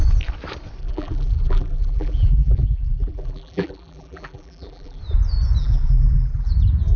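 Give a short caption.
Songbirds chirping against a fluctuating low rumble of wind on the microphone.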